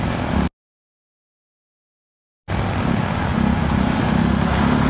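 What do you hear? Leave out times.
Road traffic with a car passing, over a low rumble.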